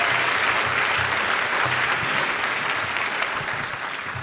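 Audience applauding in a lecture hall, the clapping dying away near the end.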